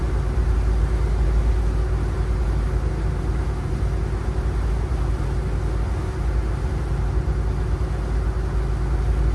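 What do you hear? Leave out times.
Power boat engine running steadily, strongest in the low end, with a steady hum and no change in speed.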